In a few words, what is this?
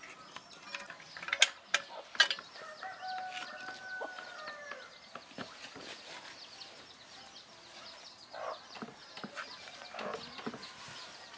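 rooster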